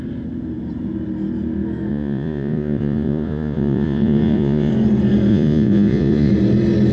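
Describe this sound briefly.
Racing powerboat engine running flat out as the boat passes.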